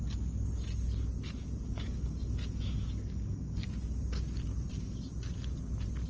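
Insects chirring steadily and high in the background, with many scattered light rustles and ticks on the ground and a steady low rumble underneath.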